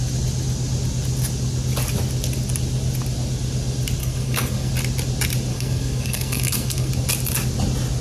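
Small clicks and rustles of a harness strap being fitted through a plastic saddle by hand, busiest between about four and seven and a half seconds in, over a steady low hum.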